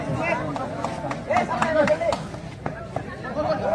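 Crowd of spectators at a distance: scattered voices and shouts over general chatter, fairly quiet, with a few faint sharp knocks.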